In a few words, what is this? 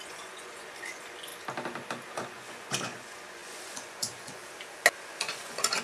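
fermenter tap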